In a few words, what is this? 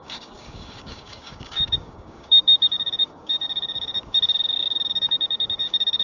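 pinpointer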